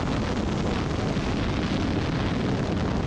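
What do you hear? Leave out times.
Heavy wind rush on the microphone over the Kawasaki Ninja ZX-10R's inline-four engine at highway speed. The engine note sits faint beneath the wind and rises slowly now and then.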